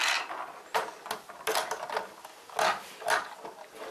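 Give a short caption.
Plastic wheels of a brick-built toy truck and trailer rolling over a wooden tabletop in several short pushes.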